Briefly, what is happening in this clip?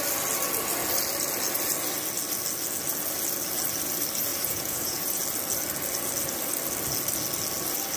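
Metal lathe taking a 25 mm turning cut on a large spinning workpiece, the tool peeling off curled chips under a stream of liquid coolant. A steady machining noise with a faint high whine.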